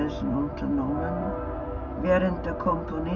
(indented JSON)
{
  "title": "Berlin, Schlossplatz - sound installation, church bells",
  "date": "2010-09-04 15:05:00",
  "description": "sound installation at schlossplatz, wedding bells of nearby Berliner Dom. area of former Palast der Republik, location of the planned city palace. now here is nice grass and wooden catwalks, lots of space and great sights",
  "latitude": "52.52",
  "longitude": "13.40",
  "altitude": "44",
  "timezone": "Europe/Berlin"
}